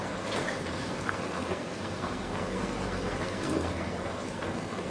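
Tomato-sauce beef stew simmering in a wok, a steady bubbling hiss, with a few small splashes as potato chunks are dropped in.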